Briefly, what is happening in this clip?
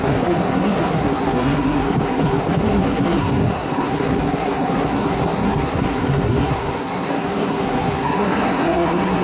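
Can-Am Ryker three-wheeled motorcycle cruising.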